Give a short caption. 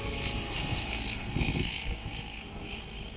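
Coal train's freight cars rolling on the rails.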